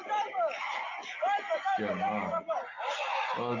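Men talking and chuckling, with a deeper voice breaking in twice near the end.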